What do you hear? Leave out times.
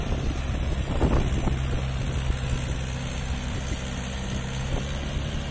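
Mahindra 475 DI tractor's diesel engine working hard under the heavy load of a fully loaded trolley.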